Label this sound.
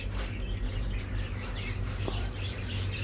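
birds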